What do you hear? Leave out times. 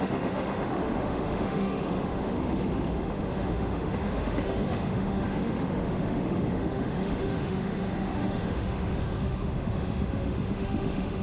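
CSX intermodal freight train's cars rolling steadily past, a continuous rumble of steel wheels on the rails.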